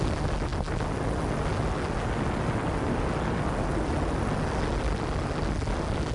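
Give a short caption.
Yuneec Q500 quadcopter's electric motors and propellers running steadily in flight, heard from the camera on board with wind noise over it.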